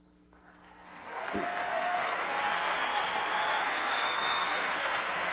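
Large audience applauding. The applause swells from quiet about half a second in and then holds loud and steady, with a few long high whistles above the clapping.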